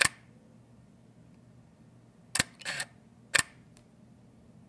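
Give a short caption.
Canon 5D DSLR shutter firing without the mirror movement, lens attached.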